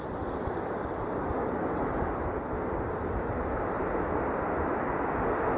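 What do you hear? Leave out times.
Jet aircraft engine noise.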